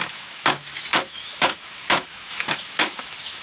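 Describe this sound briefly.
Chopping with a blade into bamboo.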